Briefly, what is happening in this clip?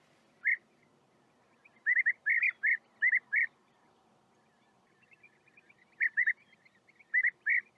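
European bee-eater calls: short, rolling notes repeated in quick clusters of two to six, with pauses between the clusters.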